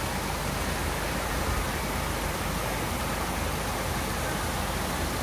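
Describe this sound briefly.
Stream rushing over rocks in small rapids.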